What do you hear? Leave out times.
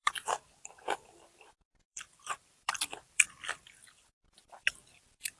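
Close-miked chewing and crunching of food through a lapel microphone: a person eating chicken parota with raw onion and tomato.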